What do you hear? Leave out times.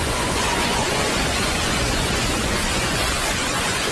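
Waterfall pouring down a rock face: a loud, steady rush of falling water with a deep low rumble underneath.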